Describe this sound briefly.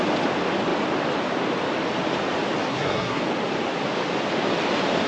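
Surf breaking on a sandy shore, a steady rush of waves without a break.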